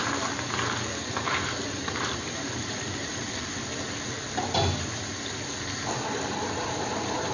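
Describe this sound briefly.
A steady watery hiss of liquid in a kitchen.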